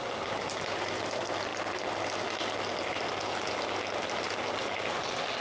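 Sliced onions and bell peppers, sugared, sizzling faintly in a pan as they caramelize, with many small crackles and pops.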